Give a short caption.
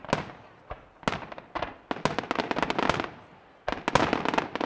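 Fireworks display.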